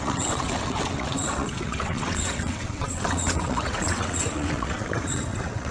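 Kayak paddling on calm river water: paddle blades dipping and water sloshing along the plastic hull, with a few light knocks.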